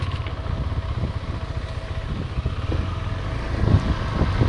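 Motorcycle engine running at low speed over a rough dirt track, a steady low rumble that grows louder near the end.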